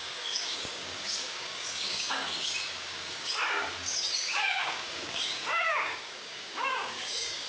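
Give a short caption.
A macaw on its perch makes a run of short, sharp clicks and scratches.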